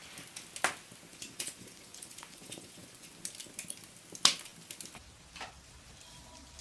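Wood fire crackling in an open hearth: scattered sharp pops and ticks, with two louder cracks, one about half a second in and one about four seconds in.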